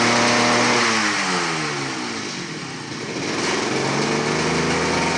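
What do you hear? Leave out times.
Two-stroke brush cutter engine test-running on a new spark plug and plug wire.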